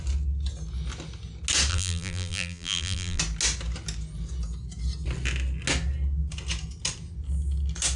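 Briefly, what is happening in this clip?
Scissors cutting through the thin metallic shielding on the inside of a plastic laptop top case: a dozen or so sharp snips at irregular intervals, with quieter handling between them.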